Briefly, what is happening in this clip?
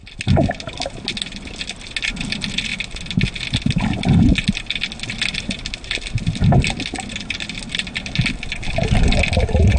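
Underwater sound picked up by a submerged camera: a steady crackling hiss dense with fine ticks, broken by a few sharp knocks and by low rushing surges of water and movement against the camera.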